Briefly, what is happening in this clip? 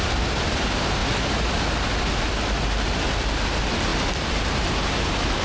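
Steady rush of a mountain river's water flowing over stones, under a low rumble of wind on the camera microphone.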